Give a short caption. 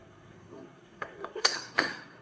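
Clinks of a black stoneware teapot, its stainless-steel infuser and lid.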